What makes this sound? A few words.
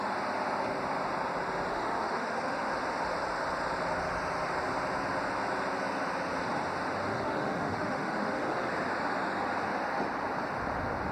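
diesel train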